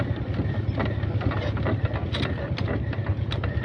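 Indian Petter-type diesel irrigation pump engine being turned over by hand while air is bled from its injector fuel line. It makes a steady low rumble with mechanical clicks about two to three times a second.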